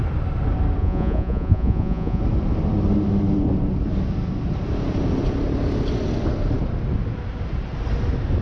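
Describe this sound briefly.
Wind buffeting the microphone over a motorcycle engine while riding on the road, the engine note rising and falling with the throttle.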